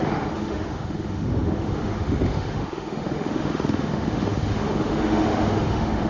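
HAL Dhruv twin-turbine helicopter hovering low over the runway at lift-off, its main rotor beating fast and steadily over the turbine noise.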